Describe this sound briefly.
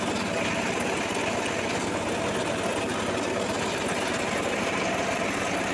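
Homemade table circular saw ripping a teak log lengthwise, its drive running steadily under load.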